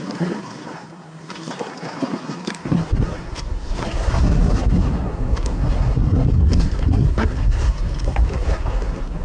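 Kayak paddle strokes splashing and river water rushing past the hull. From about three seconds in, wind buffets the camera microphone with a loud, gusting low rumble.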